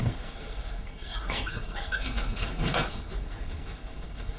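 Border Terrier whining in a crate: a run of short, high-pitched whimpers, the sharpest about three seconds in. It is the whining of a dog that wants to be let out.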